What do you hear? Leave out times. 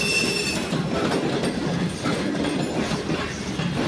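Passenger coaches of a Pakistan Railways express rolling past as the train pulls out: a steady rumble of steel wheels on rail, with clickety-clack over the rail joints and brief high wheel squeals.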